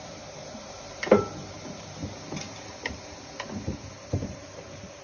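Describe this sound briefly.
Small metallic clicks and clinks of lead type and tweezers as type in a letterpress forme on a FAG proof press is adjusted, over a steady machine hum.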